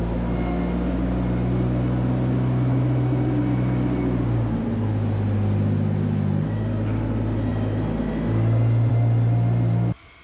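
Engine of a compact ride-on farm machine running steadily as it is driven along a slatted barn floor, its pitch shifting a few times. It stops abruptly about ten seconds in.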